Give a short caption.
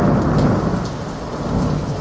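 Steady rain with thunder.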